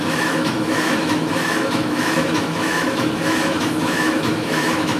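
Full-colour 3D printer's head carriage moving over the build bed: a steady motor whir with a higher whine that swells and fades about twice a second, and light clicks.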